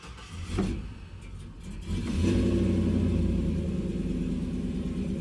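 LS-swapped Chevy Caprice V8 being cranked by the starter, catching about two seconds in and then running steadily. It is a start after the engine has sat unused for a while.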